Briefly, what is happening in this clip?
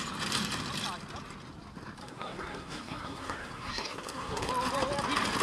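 A four-in-hand team of horses pulling a marathon carriage through an obstacle: hooves and carriage wheels on soft ground, with repeated shouted calls that rise and fall in pitch, loudest in several waves as the team passes.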